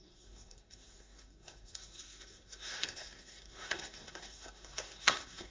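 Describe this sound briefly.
A strip of thin card being folded and creased by hand to form a gluing tab: soft rustling and crinkling of the card.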